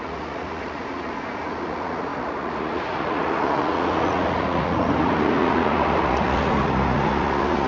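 Road traffic noise: a vehicle passing, its tyre and engine noise swelling to a peak about four and a half to six and a half seconds in, then easing slightly.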